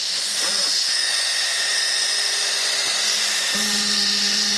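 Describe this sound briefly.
Spindle of a small CNC-converted Grizzly G0704 milling machine running at speed with a steady high-pitched whine and hiss while a chamfer tool cuts the edges of an aluminium block.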